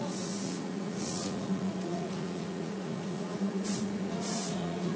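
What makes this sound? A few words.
airbrush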